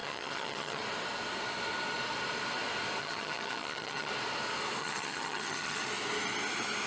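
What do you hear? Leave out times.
Steady jet engine noise: an even rushing hiss with a faint high whine.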